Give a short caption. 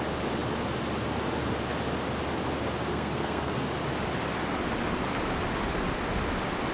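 Water of a small rocky creek cascade tumbling over boulders into a pool, a steady rushing.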